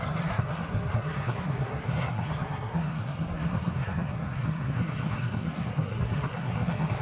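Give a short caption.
DR class 52.80 2-10-0 steam locomotive 52 8079 working a passenger train under heavy steam, with a steady rumble of exhaust and running gear.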